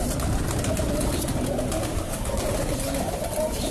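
Domestic pigeons cooing faintly, a low wavering murmur, with scattered small clicks.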